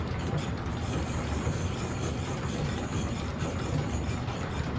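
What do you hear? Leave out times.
Belt-driven horizontal milling machine running, its slitting saw cutting the split in a piston ring. It is a steady mechanical noise with a fast, irregular clatter from the flat leather belting and line-shaft drive.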